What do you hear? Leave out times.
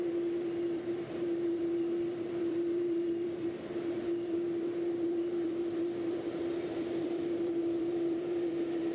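Jet engines of an Airbus A330-300 (General Electric CF6-80E1 turbofans) running at taxi power as the airliner taxis by.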